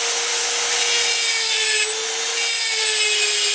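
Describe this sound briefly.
Handheld rotary tool with a small sanding drum grinding notches into the metal end cap of a knife handle: a steady high motor whine over a gritty grinding hiss.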